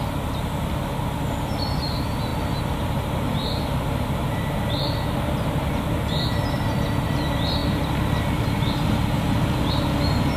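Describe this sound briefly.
Narrow-gauge field-railway diesel locomotive running steadily as it pulls a train of peat wagons, growing louder as it approaches.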